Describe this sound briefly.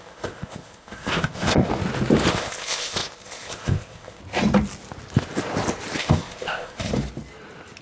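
Split firewood logs clunking and clattering as they are set one by one onto a woodpile.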